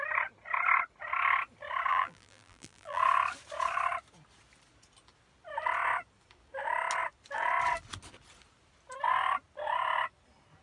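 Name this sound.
wild turkey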